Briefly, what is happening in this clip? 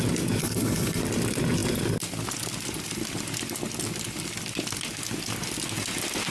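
Wood fire in an open stone hearth crackling, with scattered sharp pops.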